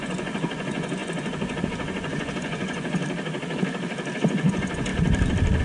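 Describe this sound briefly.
A boat's engine idling steadily, with occasional short clicks and knocks.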